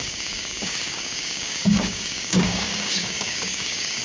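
Wooden workshop door creaking on its hinges, once briefly about two seconds in and again for most of a second just after, over a steady high hiss.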